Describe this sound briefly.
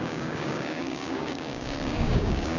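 Motocross race bikes' engines on track, a steady mix of revving drone and rasp from several bikes.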